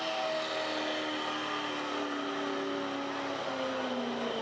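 Gasoline pickup truck engine running hard at high revs under heavy load while dragging a weight-transfer sled. Its pitch sags slowly as the sled's drag builds, then drops steeply near the end as the engine bogs down.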